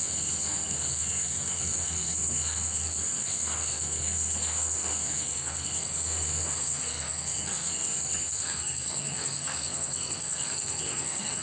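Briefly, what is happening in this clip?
Night insects trilling.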